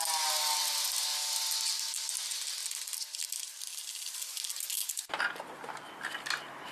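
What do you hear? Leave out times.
Handling of a plastic toy case being taken apart with a small screwdriver.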